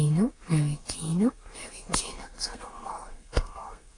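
A person's voice: a run of short breathy vocal sounds, each rising in pitch, about two a second, then breathy whispering with a few sharp clicks near the end.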